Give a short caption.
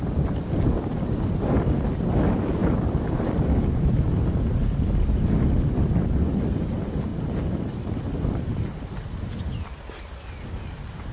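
Wind buffeting the microphone: a gusty low rumble that rises and falls.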